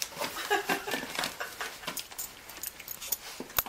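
A dog nosing and tearing at a gift-wrapped present: faint, scattered crackles and rustles of wrapping paper.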